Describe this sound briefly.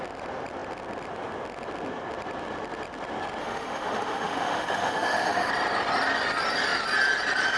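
Grand Central Class 180 diesel multiple unit passing the platform.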